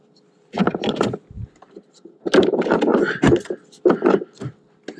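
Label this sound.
charger cables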